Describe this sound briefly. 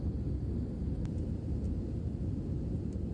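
Steady low rumble of jet engines and rushing air heard inside a jet airliner's cabin on its approach to land.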